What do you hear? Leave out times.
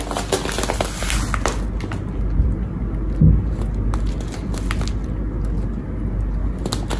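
Thin plastic produce bags crinkling in several bursts as groceries are picked up and handled, with a few light knocks of items being set down.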